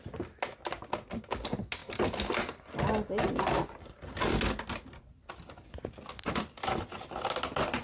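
Quick, irregular clicks and taps of small toy accessories, toy coins among them, being handled and set down on a table, with some brief low speech.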